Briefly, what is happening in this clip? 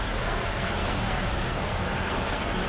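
Steady rush of a shallow river running over rocks.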